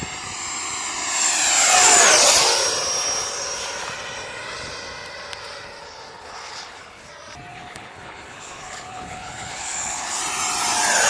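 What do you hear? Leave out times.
Whine of an RC Eurofighter's 90 mm Schubeler DS-51 electric ducted fan as the jet makes two fast passes. The pitch drops as it goes by each time.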